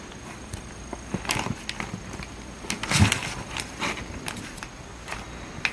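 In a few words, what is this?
kitten paws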